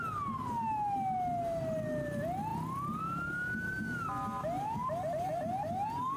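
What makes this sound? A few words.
siren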